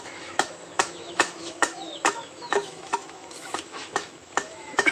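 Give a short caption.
Hand chiselling of a wooden plank.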